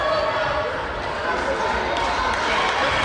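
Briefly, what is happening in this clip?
Sports-hall din of several voices shouting and calling over one another, echoing in a large hall, with dull thumps now and then.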